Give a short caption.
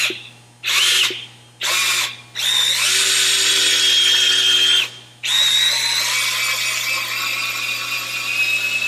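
Snap-on 14.4 V brushless cordless drill driving an 8 mm reamer through a newly pressed-in brass valve guide, cutting it to fit the valve. It runs in on-off bursts: a high whine that stops and starts several times.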